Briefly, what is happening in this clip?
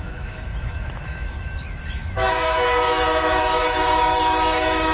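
Air horn on a Union Pacific GE C44-9W locomotive sounding long blasts for a grade crossing.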